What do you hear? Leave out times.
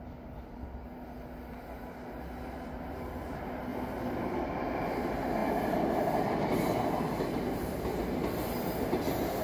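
Moscow Metro trains running on open-air track, a steady rumble with wheel clatter that builds as a train draws near and passes.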